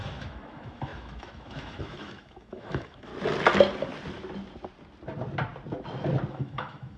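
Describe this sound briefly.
Household dishes, pots and other hard metal and glass items clattering and clinking as they are handled and tossed about, in irregular knocks.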